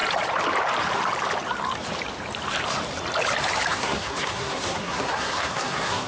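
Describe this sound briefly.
Grizzly bear splashing through icy pond water as it hauls a drowned bison carcass, with irregular sloshing and splashes.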